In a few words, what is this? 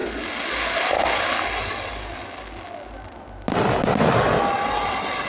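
fireworks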